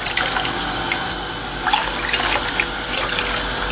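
Hot broth poured in a thin stream from a small cup into a saucepan of thick egg-and-flour mixture while it is stirred, with a few light clicks of the utensils against the pan.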